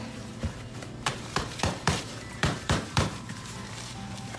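Hands knocking on a black plastic plant nursery pot: about seven sharp knocks in quick, uneven succession, starting about half a second in and stopping before the end.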